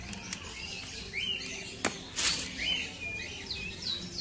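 Small birds chirping in quick, repeated short notes. About two seconds in there is a sharp click, then a brief scrape, as the cam chain tensioner is drawn out of the engine cylinder.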